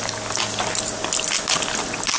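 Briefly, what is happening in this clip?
Close-up chewing of a mouthful of ramen noodles with pickle pieces and raw shredded carrot: quiet, irregular crisp crunches and mouth clicks, scattered throughout.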